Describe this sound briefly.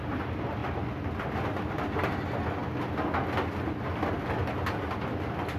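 Light clicks and taps of a flyback transformer being pressed onto a CRT TV circuit board and a soldering iron being handled, scattered irregularly over a steady low hum.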